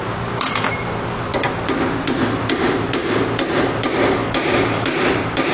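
A mallet tapping on an MG overdrive planet gear assembly, about a dozen light taps roughly two a second, to line the parts up. The first strikes set the metal ringing briefly.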